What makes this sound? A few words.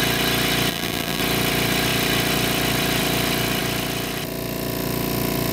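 wood lathe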